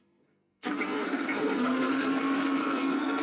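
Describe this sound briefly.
A few clicks and clatters as the steel lid is fitted onto a mixer-grinder jar.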